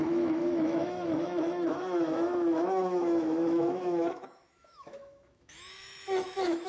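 Handheld rotary tool drilling small holes through a thin plastic cake container, its motor whine wavering as the bit bites and eases. About four and a half seconds in it winds down and briefly stops, then runs again in short pulses as a cone-shaped grinding bit shaves the edge of the cut-out hole.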